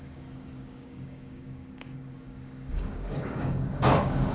Sound effects > Other mechanisms, engines, machines
Elevator ride with doors closing, elevator moving, and the doors opening on arrival to desired floor. Recorded at Holiday Inn in Niagara Falls, NY.